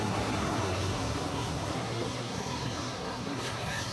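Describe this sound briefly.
Steady low outdoor background rumble.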